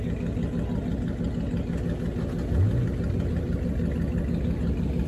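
A car engine idling loudly with a rapid low pulsing beat, blipped briefly about two and a half seconds in, with a single sharp crack near the end.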